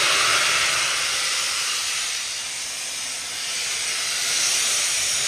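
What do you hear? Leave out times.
LNER A4 steam locomotive 60007 Sir Nigel Gresley blowing off steam at platform level, most likely from its open cylinder drain cocks.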